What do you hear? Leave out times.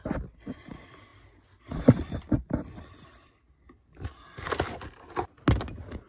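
Handling noise: irregular scrapes, knocks and rustles of a cardboard-and-plastic box being moved about.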